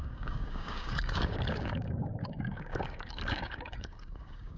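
Seawater sloshing and gurgling around a waterproof action camera held at the surface, the microphone washed over by small waves and briefly muffled about two seconds in.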